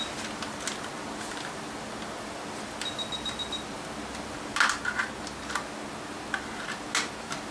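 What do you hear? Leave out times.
Plastic clicks and snaps as a Galaxy S4-style smartphone is handled and its snap-on back cover is prised off.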